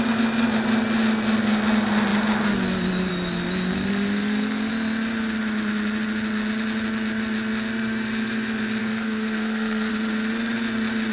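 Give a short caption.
Quadcopter's brushless motors and propellers whining steadily in flight, heard through the onboard keychain camera.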